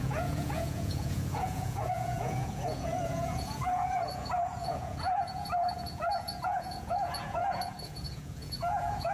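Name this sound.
dog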